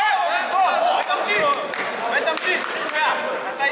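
Several men in a sports hall shouting encouragement over one another, with a few short sharp slaps or knocks among the shouts.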